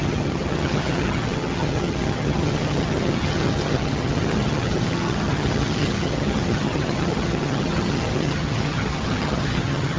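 Wind rushing on the microphone over water noise, with the low steady hum of boat engines; the hum grows stronger near the end.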